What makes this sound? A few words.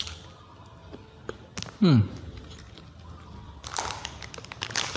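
plastic wrapper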